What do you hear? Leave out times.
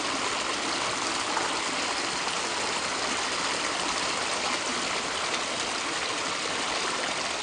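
Waterfall pouring into a pool.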